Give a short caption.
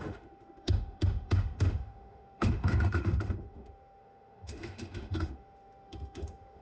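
Arc welding in short stop-start bursts of crackling, building up chipped steel at the top of a springer fork leg against a copper backing block. A faint steady hum runs underneath.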